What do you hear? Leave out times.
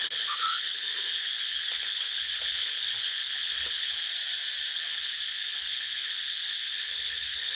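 Steady outdoor insect chorus, a continuous high-pitched buzzing drone.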